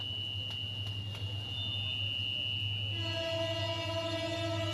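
An approaching train's horn sounds one long, steady blast that starts about three seconds in. Under it are a steady high-pitched tone and a low hum.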